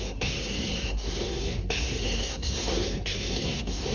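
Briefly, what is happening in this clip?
Black felt-tip marker scribbling back and forth on paper, a continuous run of rubbing strokes as a large area is shaded in.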